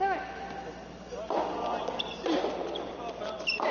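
Soft tennis rally: three sharp pops of the soft rubber ball being struck by rackets, about a second apart, after a short shout near the start.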